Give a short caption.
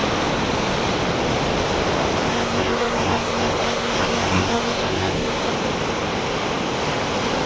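Strong wind buffeting the microphone over the steady wash of choppy lake waves breaking on the shore.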